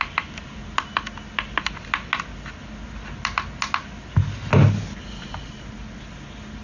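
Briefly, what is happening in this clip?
Push buttons on a Novusun NVBDL+ brushless motor driver's control panel clicking, about a dozen sharp clicks mostly in quick pairs of press and release.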